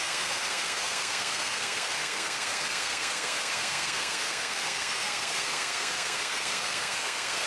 Barrage de Thurins - bas
Barrage de Thurins
Au pied du barrage
Thurins, France, 7 November 2010, ~17:00